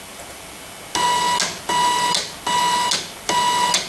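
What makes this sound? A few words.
electric motor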